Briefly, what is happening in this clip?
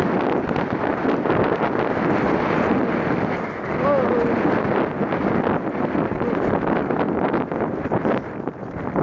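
Wind buffeting a helmet-mounted camera's microphone at a gallop, with irregular thuds from the horse's hooves and tack all through.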